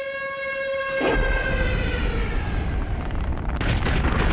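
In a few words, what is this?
rocket engine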